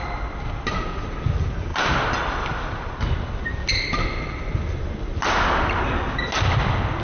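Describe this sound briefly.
Badminton rally: rackets striking the shuttlecock in a string of sharp cracks, each echoing around a large gym hall, with short squeaks of shoes on the hardwood court between hits.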